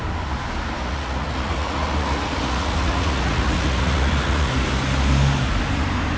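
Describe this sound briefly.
Street traffic.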